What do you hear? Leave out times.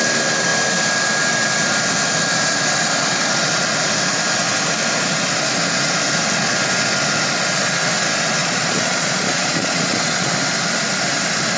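Beechcraft King Air 200's twin Pratt & Whitney PT6A turboprops running on the ground, a steady turbine whine over a loud hiss.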